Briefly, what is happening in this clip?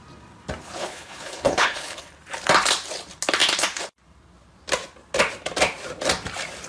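Hands squeezing and pressing clear slime: irregular sticky pops, clicks and crackles, with louder clusters here and there, in several stretches split by short breaks.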